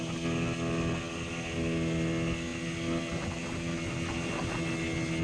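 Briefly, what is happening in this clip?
Speedboat engine running at a steady pitch while towing, over the continuous rush of water from the wake.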